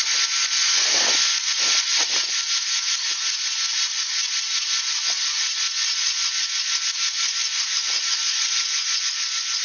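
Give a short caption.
Corded angle grinder running steadily against rusty sheet steel, abrading the rust off to bare metal.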